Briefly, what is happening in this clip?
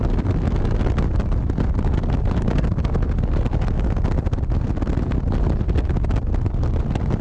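Steady wind rush buffeting the microphone of a camera on a motorcycle cruising at road speed, with a deep rumble underneath and no distinct events.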